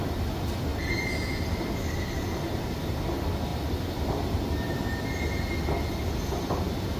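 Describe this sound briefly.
Hanseon HS200(M) step-type escalator running, a steady loud rumble from the moving steps and drive.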